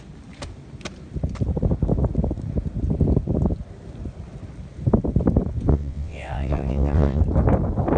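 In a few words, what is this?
wind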